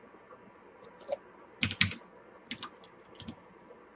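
Computer keyboard keystrokes: a few scattered, faint taps, the loudest a close pair about two seconds in.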